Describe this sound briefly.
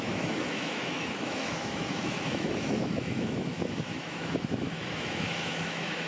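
Airliner engines running with a steady rumble and hiss.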